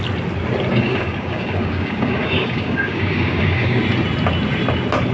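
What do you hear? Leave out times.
Butter cooking down into desi ghee in a pot: a steady bubbling sizzle as the separated milk solids (khoya) fry in the ghee on their way to golden, while a slotted spoon stirs.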